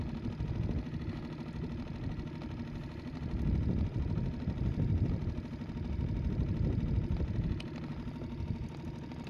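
Boat engine idling with a steady low rumble, swelling louder about three and a half seconds in and again a little later.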